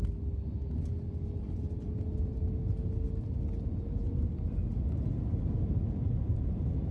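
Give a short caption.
Jet airliner on the ground just after landing, heard from inside the cabin: a steady low rumble of engines and rolling wheels.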